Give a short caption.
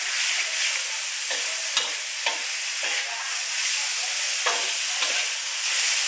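Diced pork belly sizzling in oil in a metal wok as it is stir-fried. A metal ladle scrapes and clicks against the pan, in many short strokes over a steady hiss.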